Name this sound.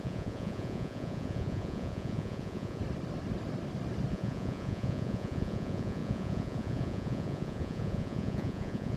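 wind and surf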